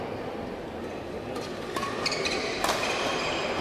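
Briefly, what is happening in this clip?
A badminton rally: several sharp racket hits on the shuttlecock, with rubber-soled shoes squeaking on the court floor in short high chirps between them, over a steady murmur of the hall.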